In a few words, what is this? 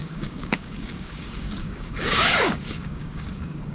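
zipper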